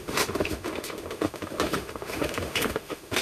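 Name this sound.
scissors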